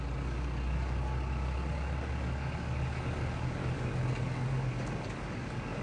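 Truck engine running steadily while driving, heard from inside the cab as a low drone with road noise.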